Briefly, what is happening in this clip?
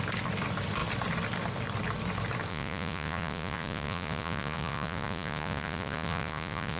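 Batter-coated chicken wings deep-frying in hot palm oil in a pan, a steady dense sizzle and crackle of bubbling oil. The wings are about five minutes into frying at medium heat, their coating setting as they start to float.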